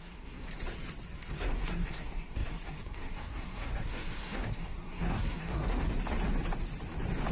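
Cabin noise of a car driving slowly over a broken, potholed lane: a continuous low rumble of tyres and suspension with a few short knocks and rattles over the bumps.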